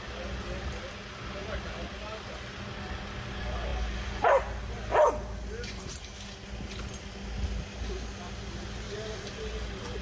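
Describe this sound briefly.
Steady low drone of diesel construction machinery running at the canal works, with three short dog barks.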